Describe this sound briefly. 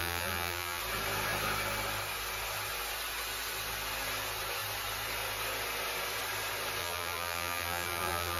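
Corded jigsaw running steadily as it cuts a taper down the edge of a kitchen cabinet's side panel.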